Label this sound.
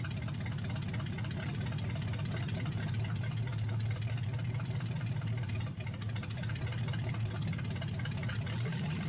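car engine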